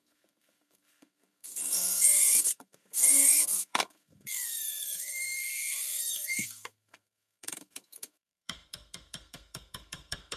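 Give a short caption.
A handheld rotary tool with a cut-off disc whines, its pitch wavering as it cuts a thin metal sheet.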